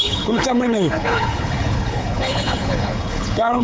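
A man's voice over steady street traffic noise, with a high-pitched vehicle horn tooting briefly twice: once at the start and again about two and a half seconds in.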